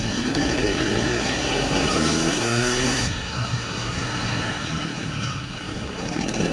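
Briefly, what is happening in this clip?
KTM 300 two-stroke motorcycle engine at racing speed, revving up through the gears and dropping back again and again as the throttle is opened and shut for each corner.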